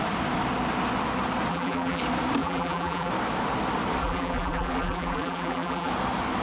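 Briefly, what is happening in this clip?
Loud, steady hum of a large honeybee colony exposed in an opened wall, the bees stirred up as their comb is cut out and framed, with a few light clicks from handling.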